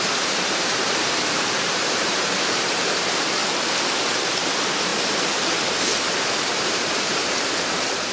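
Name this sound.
river rapids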